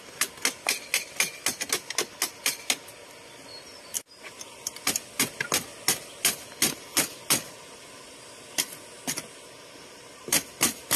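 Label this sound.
knocking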